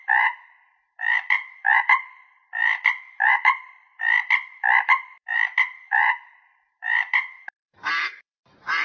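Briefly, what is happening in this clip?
Frog croaking.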